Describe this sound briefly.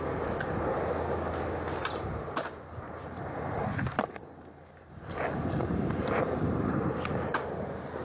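Skateboard wheels rolling on concrete in a continuous rumble, with scattered sharp clacks.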